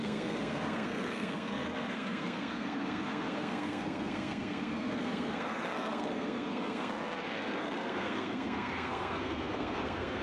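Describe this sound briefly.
Lockheed Martin F-35B Lightning II hovering in its short take-off/vertical landing mode. Its F135 turbofan, with the shaft-driven lift fan engaged, makes loud, steady jet noise with a heavy low rumble and no let-up in level.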